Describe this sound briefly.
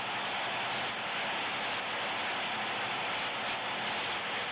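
Top Fuel dragster's supercharged nitromethane Hemi V8 running in the pits at a steady speed during its warm-up, very loud and unchanging.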